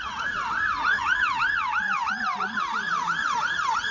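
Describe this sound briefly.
Emergency vehicle siren in a fast yelp.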